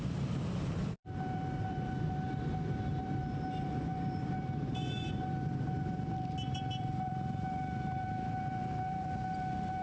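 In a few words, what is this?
train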